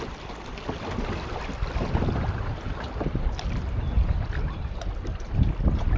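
Water splashing and lapping around a kayak on a river, with many short irregular splashes, under a low rumble of wind on the microphone.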